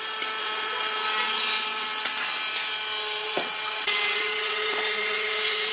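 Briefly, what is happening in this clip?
Combination jointer-thickness planer running, its spinning cutterhead whining steadily while a wooden board is planed through it, with a hiss of cutting and a few sharp clicks.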